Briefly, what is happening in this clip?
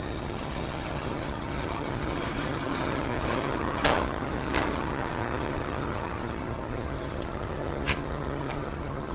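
Steady idle of the car-transporter truck's diesel engine.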